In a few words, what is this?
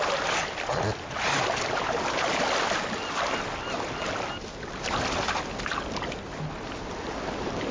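water splashing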